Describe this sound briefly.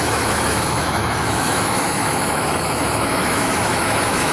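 Fire engine's diesel engine running steadily with a loud, constant drone.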